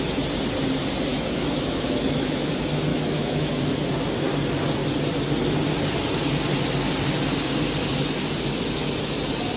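Fingerless oblique-type corrugation machine running at production speed: a loud, steady mechanical hum with low tones under a continuous hiss, the higher hiss growing stronger about five seconds in.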